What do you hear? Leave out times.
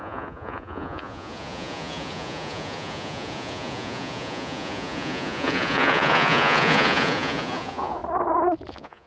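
Mountain bike tyres rolling over packed snow with a steady hiss of wind on the camera microphone.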